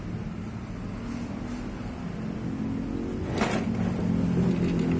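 Steady engine hum, growing slowly louder, with a single sharp click about three and a half seconds in.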